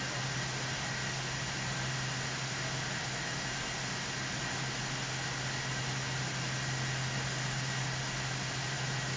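Steady low hum with an even hiss over it, unchanging throughout: background machine noise.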